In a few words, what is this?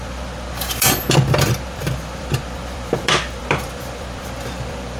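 handling noise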